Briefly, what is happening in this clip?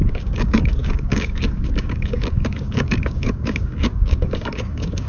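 A self-tapping screw, dabbed with silicone sealant, being turned by hand with a screwdriver into fiberglass. There is a steady run of small scraping, crunching clicks as the threads cut in, with the screw worked in a turn and backed out a turn to keep it from snapping. A low, steady rumble runs underneath.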